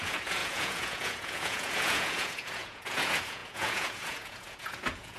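A clear plastic bag crinkling and rustling in irregular bursts as a boxed phone is pulled out of it.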